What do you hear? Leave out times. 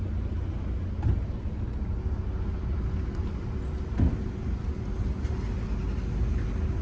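Steady low rumble of motor vehicles running.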